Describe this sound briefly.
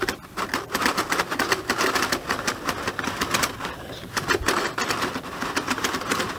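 Cardboard mutoscope being hand-cranked: its stack of picture cards flicks one after another past the stop, making a fast, continuous clatter of small card clicks. The clicking comes in spells with several short breaks where the cranking pauses.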